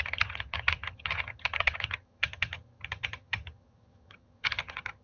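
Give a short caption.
A Chilkey ND75 mechanical keyboard with EF Dopamine Blue switches in its top-mount configuration, typed on in runs of quick keystrokes broken by short pauses.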